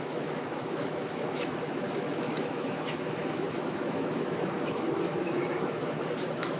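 Outdoor ambience: a steady low rumble with an insect's high, rapidly pulsing trill running above it, a few faint chirps, and a single sharp click near the end.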